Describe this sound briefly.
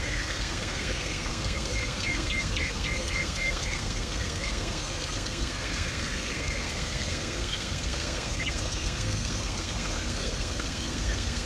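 Garden pond water splashing and trickling steadily.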